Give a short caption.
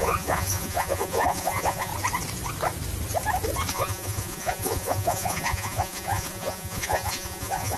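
Crested francolins pecking seed off a wooden tree stump: a faint, dense, irregular patter of quick taps and clicks.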